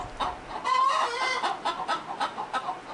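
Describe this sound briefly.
Chickens clucking and calling, several birds at once.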